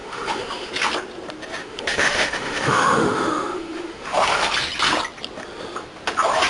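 A man breathing hard in a series of heavy, noisy breaths close to the microphone, out of breath from scrambling through the mine tunnel.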